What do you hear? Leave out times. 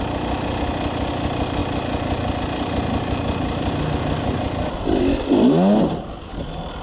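Two-stroke engine of a Beta Xtrainer dirt bike being ridden hard, heard from on board.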